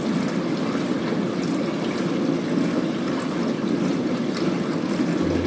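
Dishwasher running: a steady wash of spraying, swishing water inside the machine.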